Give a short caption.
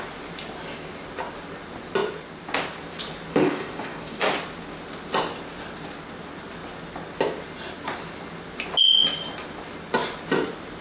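Hands tapping and slapping against each other while signing in sign language.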